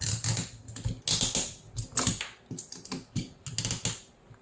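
Irregular clicks and taps as a small screwdriver works a set screw in a 3D-printed plastic motor clamp on a stepper motor, the parts knocking in the hands.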